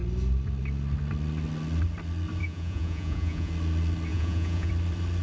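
Fendt 820 tractor's six-cylinder diesel engine running, heard close to its exhaust stack; its pitch climbs over the first couple of seconds, then holds steady, with faint ticks throughout.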